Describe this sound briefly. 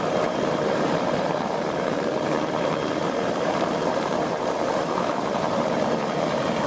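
Helicopter hovering low overhead: steady, loud turbine whine and rotor noise with no change in pitch.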